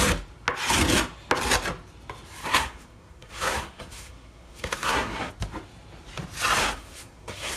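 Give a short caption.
Flour and water being mixed into bread dough in a bowl.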